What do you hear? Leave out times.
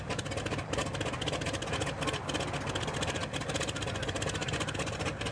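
Gee Bee air racer's piston engine idling steadily just after start-up, its propeller turning.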